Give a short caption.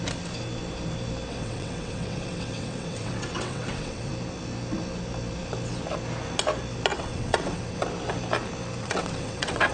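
Plastic spatulas clicking and scraping against a large nonstick pan as a giant rolled omelette is lifted and folded.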